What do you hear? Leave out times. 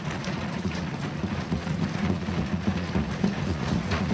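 Rain falling steadily, with the patter of individual drops.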